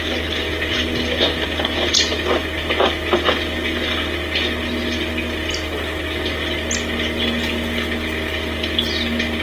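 Outdoor webcam microphone ambience: a steady low hum under a faint hiss, with a few soft clicks and knocks, the sharpest about one and a half seconds in.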